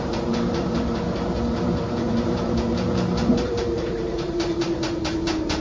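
Front-loading washing machine in its first rinse, turning the drum to rinse out remaining detergent. Its motor gives a steady whine that drops slightly in pitch near the end, over a fast, even patter of about six a second, with one brief knock about halfway through.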